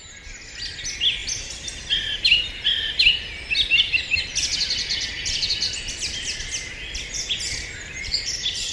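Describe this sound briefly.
Woodland birdsong: several small birds chirping and trilling in quick, overlapping phrases over a faint low background rumble.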